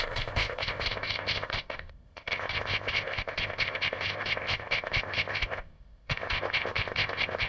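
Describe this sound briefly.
Mchose GX87 mechanical keyboard with KTT Vintage White linear switches and Drop MT3 Camillo keycaps being typed on fast.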